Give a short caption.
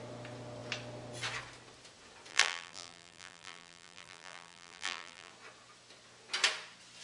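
Scattered clicks and knocks of computer parts being handled and fitted.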